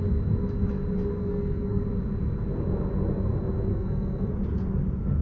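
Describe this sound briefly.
Stadler RABe 515 electric multiple unit running, heard from the driver's cab: a steady rumble of wheels on rail.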